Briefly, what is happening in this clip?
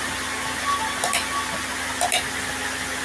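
Computer mouse button clicks, faint and scattered, several coming in quick press-and-release pairs, as beams are drawn node to node in drafting software.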